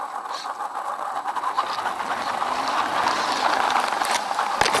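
WLtoys 10428 RC truck's electric drive motor and gearbox whirring steadily as it drives over a dirt trail, growing a little louder. A sharp knock near the end as the truck bumps into the brush.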